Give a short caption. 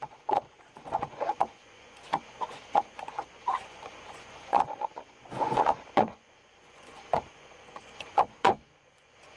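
Catfish being skinned by hand: irregular clicks and knocks from pliers and knife on the fish and table, with a few longer rasping sounds as the skin is pulled off.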